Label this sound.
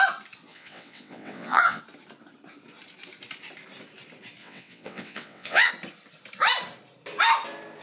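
dog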